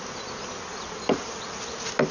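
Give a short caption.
Honeybees buzzing steadily around an open Langstroth hive, with a handful of sharp wooden knocks as hive boards and boxes are handled and set down.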